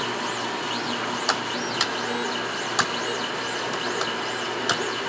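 A few sharp, scattered computer keyboard key taps as a short search term is typed, over a steady faint hiss. Behind them a faint high-pitched whine rises and falls about twice a second.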